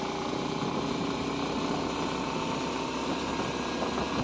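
Bajaj Pulsar 125's single-cylinder engine running steadily while the motorcycle cruises, under a steady hiss of wind and road noise.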